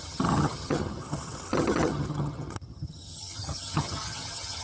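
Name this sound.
firework wheel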